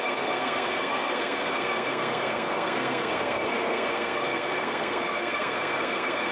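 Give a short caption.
MD 902 Explorer air ambulance helicopter climbing away overhead after take-off.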